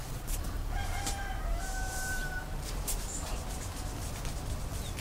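A rooster crowing once, faintly, starting about half a second in and lasting over a second.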